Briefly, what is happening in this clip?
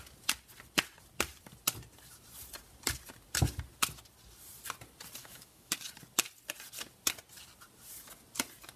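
A deck of large oracle cards being shuffled overhand by hand.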